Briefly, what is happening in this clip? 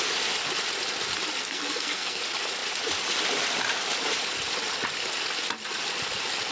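Creek water pouring steadily out of a large cement pipe and splashing into a shallow pool, a flow of about 100 gallons a minute.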